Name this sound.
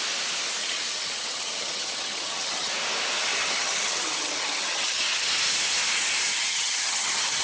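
steam locomotive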